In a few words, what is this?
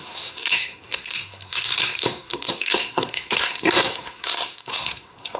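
pressure cooker lid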